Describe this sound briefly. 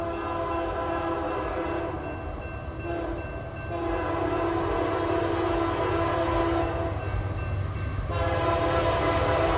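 Union Pacific AC44CTCWE diesel locomotive's air horn sounding a crossing signal of several long blasts.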